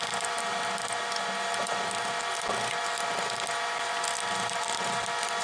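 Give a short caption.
Scattered small clicks and ticks of a precision screwdriver backing out the fan and heatsink screws inside a MacBook Pro laptop, over a faint steady hum.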